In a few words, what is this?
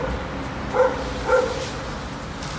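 puppy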